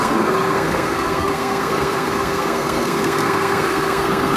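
A model locomotive running on the layout: a steady hum that slides up to one held pitch just after the start and stays level, over the exhibition hall's general noise.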